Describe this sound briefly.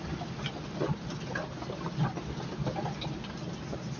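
A watercolour brush stroking and dabbing on paper, giving small scattered ticks and scratches over a steady low hum.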